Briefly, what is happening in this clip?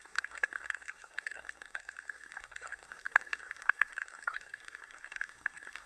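Ambient sound-design texture.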